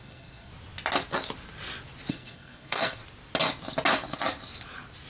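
A run of sharp plastic clicks and taps from a small paint squeeze bottle being handled in gloved hands, starting about a second in, the loudest about halfway through.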